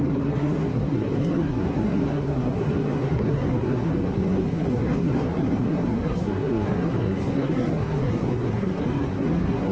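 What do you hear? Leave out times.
Steady cabin noise inside an Airbus A320 on approach: a low engine drone and rushing airflow, heard from a seat over the wing, with the flaps extended. It stays even throughout, with no change in engine power.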